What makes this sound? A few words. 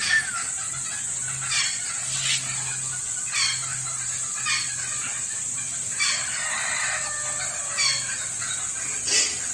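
rooster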